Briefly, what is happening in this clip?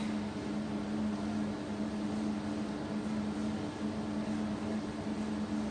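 Steady hum of factory machinery.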